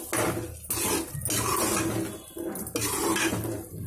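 Metal ladle stirring thick cooked millets in an aluminium pressure cooker, scraping and knocking against the pot with sharp clinks about every half second.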